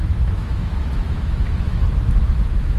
Düsseldorf, Hofgarten, am See unter Weide - Düsseldorf, Hofgarten, am See unter Weide
Mittags am Hofgarten See unter einer Weide, leichte Windbrisen, das Geschnatter des Seegefieders & das ständige Dröhnen der Verkehrszonen.
soundmap nrw: social ambiences/ listen to the people - in & outdoor nearfield recordings
21 August 2008